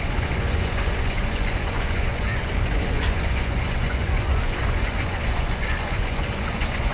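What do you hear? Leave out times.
Steady hiss with a low rumble underneath and a few faint ticks.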